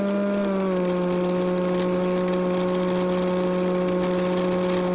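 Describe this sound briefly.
Electric motor and propeller of a Nitroplanes Easy Hawk RC plane whining as it taxis on the runway, its pitch stepping up and down with the throttle.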